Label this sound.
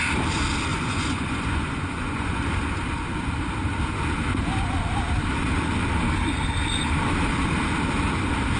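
wind noise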